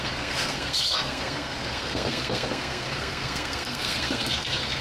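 Gas wok burner running at full flame with hot oil hissing in a carbon-steel wok, a steady rushing hiss. A brief metal clatter about a second in, as the wok and ladle knock.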